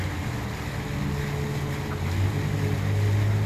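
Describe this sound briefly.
A low, steady mechanical hum under a light hiss of wind or water.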